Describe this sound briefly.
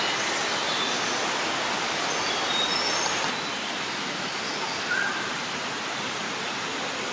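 Steady rushing of a small jungle creek's flowing water, with a few faint bird chirps over it.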